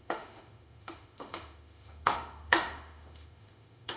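Wooden spatula scraping and knocking against a nonstick frying pan while stirring mawa (khoya) as it roasts: a series of short, irregular scrapes and taps, about seven in all.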